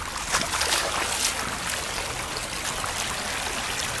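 River floodwater running across a paved street, a steady rushing, with a few splashes of boots wading through it.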